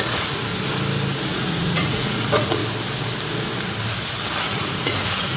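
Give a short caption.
Chicken mince and peas sizzling as they fry in oil in a metal pot. A metal spoon stirs them continuously, scraping and knocking against the pot now and then, which keeps the mince from sticking to the bottom.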